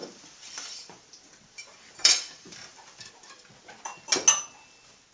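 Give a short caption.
Glassware and silver tableware clinking on a table in a handful of sharp clinks.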